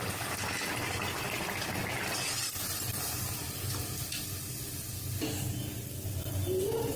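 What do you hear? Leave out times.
Rice-and-urad-dal batter dumpling (vellai paniyaram) sizzling as it fries in hot oil in a steel kadai, with a few light clicks of a perforated steel skimmer against the pan as it is lifted out.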